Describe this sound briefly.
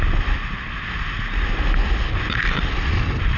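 Snowboard sliding down hard, icy snow: a continuous scraping rush with wind buffeting the microphone, broken by knocks and jolts.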